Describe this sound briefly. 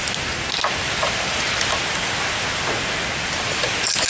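Scattered small clicks and light metallic taps of hand tools and parts being handled.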